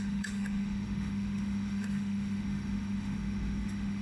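A glass stirring rod clicks twice against a glass beaker in the first half second while stirring sodium acetate that is dissolving in hot water. Under it runs a steady low hum.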